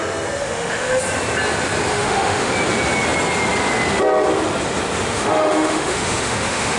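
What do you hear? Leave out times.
Norfolk Southern freight train passing close, led by GE diesel locomotives.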